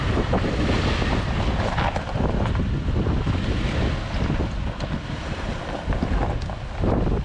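Wind buffeting the microphone: a loud, steady rumbling noise, with a few short knocks on top.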